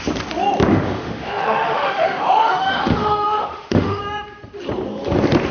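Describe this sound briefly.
Thuds of wrestlers' bodies hitting the canvas ring mat, a few sharp impacts spread through the moment, with the referee's hand slapping the mat during a pin count. Shouting voices from the crowd and wrestlers run throughout.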